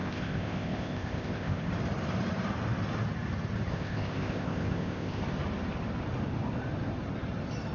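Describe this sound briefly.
Zamperla motorbike coaster train running on its steel track.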